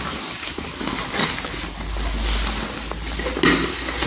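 Fabric of a drawstring storage bag rustling as a camping cooking pot is worked out of it by hand, with small clicks of handling and one sharp knock about three and a half seconds in.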